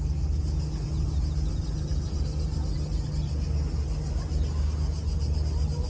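Cicadas buzzing steadily in summer heat, over a steady low rumble that stops shortly before the end.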